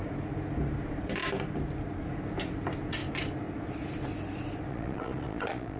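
Cardboard phone-box packaging being handled and set down on a table: a few light knocks and taps, the loudest about a second in, and a brief rubbing slide around three and a half seconds in.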